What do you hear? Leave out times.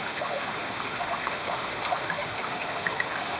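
Shallow river water flowing, a steady rushing and trickling with fine crackling throughout.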